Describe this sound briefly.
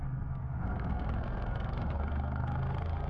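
Motorcycle engine running steadily under way, mixed with road and wind noise.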